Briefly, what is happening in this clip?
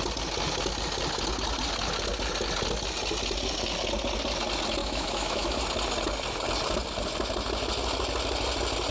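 The Flying Millyard's hand-built 5000 cc V-twin, built from Pratt & Whitney Wasp aero-engine cylinders, idling steadily through its straight-through fishtail exhaust, a fast, even run of heavy firing beats.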